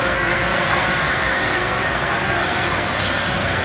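Steady outdoor background rumble, like road traffic or an idling vehicle, with a faint hum that fades about halfway through and a short hiss near the end.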